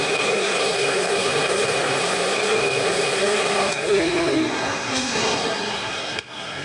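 Record cleaning machine's vacuum motor running steadily with a high whine as it sucks the washing fluid off the record. About three and a half seconds in it is switched off and winds down with a falling whine.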